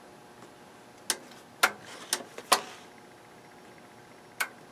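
About six sharp clicks at irregular intervals, most of them bunched between one and three seconds in, with one more near the end.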